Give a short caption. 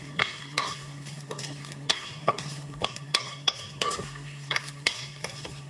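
Wooden spoon tossing a shrimp and herb salad in a glass mixing bowl.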